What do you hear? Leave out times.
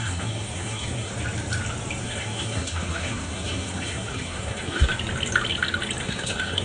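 A Sphynx cat urinating into a toilet bowl from the seat: a long, thin trickling and dripping of urine into the water.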